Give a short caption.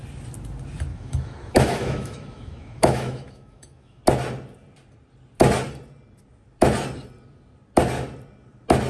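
Cleaver chopping through a puffer fish fillet into a thick round cutting board.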